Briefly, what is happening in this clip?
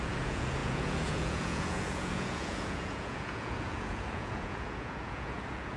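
City street traffic: cars and buses passing, a steady wash of engine and tyre noise.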